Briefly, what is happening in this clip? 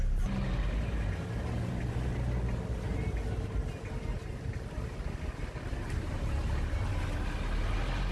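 Street traffic on a bridge: car and minibus engines running and passing in slow-moving traffic.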